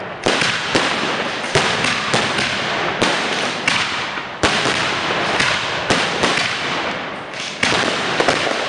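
Aerial fireworks shells bursting at close range: a rapid series of sharp bangs, about one every second or so, over a continuous crackling hiss.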